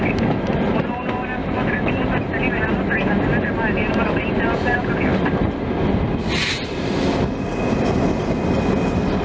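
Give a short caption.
CHEPE passenger train heard from on board, its wheels running on the rails with a steady, loud rumble while it crosses a steel bridge.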